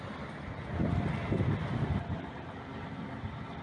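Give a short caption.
Wind buffeting the microphone outdoors, a low uneven rumble over a steady hiss, with people's voices in the background now and then.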